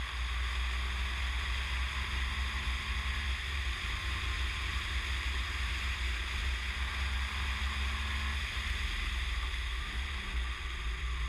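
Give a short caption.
Ginetta G20 race car's four-cylinder engine heard from the open cockpit at track speed, the revs climbing through the gears and dropping on lifts several times, under a steady heavy rush of wind on the microphone.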